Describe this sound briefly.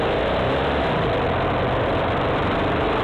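Vehicle engine and road noise heard from a moving vehicle in traffic. The engine note rises and falls several times as the vehicle speeds up and slows, over a steady loud rush.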